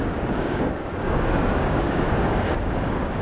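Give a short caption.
Steady rush of wind on the microphone of a hang glider in flight, with a variometer beeping in short notes whose pitch shifts up and down as the climb rate changes.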